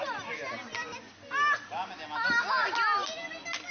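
Young children's voices shouting and calling out over one another, high-pitched, with a few sharp knocks in between.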